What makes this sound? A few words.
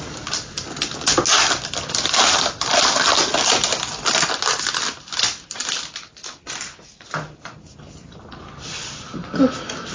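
foil wrapper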